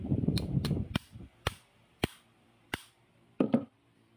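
Sharp metallic clicks and taps of 1911 pistol parts being handled and fitted into the frame during assembly: about six separate clicks spread over a few seconds, then a short rattle of several clicks together. A rough rumbling noise runs under the first second and then stops.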